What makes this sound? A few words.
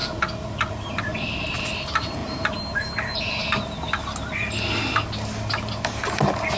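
turkey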